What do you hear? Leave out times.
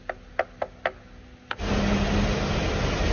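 Drilling machine spindle running as a machine tap cuts threads into a steel block, a steady mechanical hum with several steady tones whose sound shifts a few times.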